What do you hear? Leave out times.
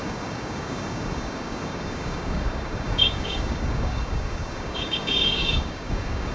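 Steady low rumble of wind buffeting the microphone over beach surf.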